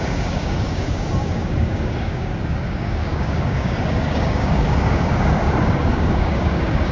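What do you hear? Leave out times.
Town-street traffic.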